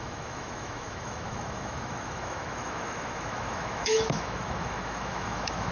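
An 80 lb pistol crossbow being fired. About three and a half seconds in, the string releases with a sharp snap and a brief twang, followed a fraction of a second later by a second crack.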